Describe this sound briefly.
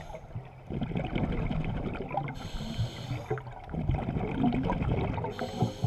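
Scuba regulator breathing underwater, heard through the camera's waterproof housing.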